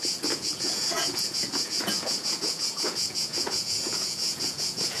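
Insects chirring, a high buzz pulsing several times a second without a break, with faint light knocks of cutlery and dishes at a meal table.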